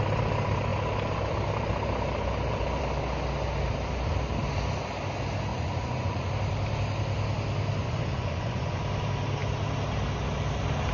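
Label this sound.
truck engine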